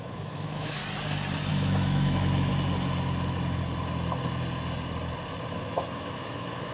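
Vehicle engines running on a wet road, with a steady hiss of rain and tyres over the low engine hum; the hum and hiss swell about half a second in.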